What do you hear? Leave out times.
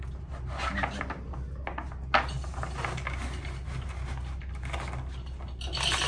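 Steel chain clinking and rattling as it is handled.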